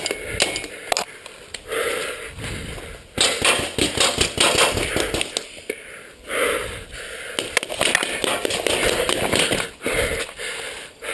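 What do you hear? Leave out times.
Paintball markers firing: sharp single pops and quick bursts of several shots, repeating at irregular intervals.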